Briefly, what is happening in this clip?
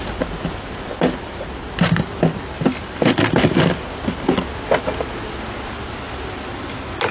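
Sharp plastic clicks and snaps from a clip-lock food container as its latches and lid are worked open.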